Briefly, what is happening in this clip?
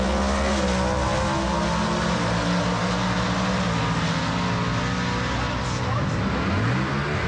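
Ford Mustang drag cars idling with a deep, steady rumble at the starting line.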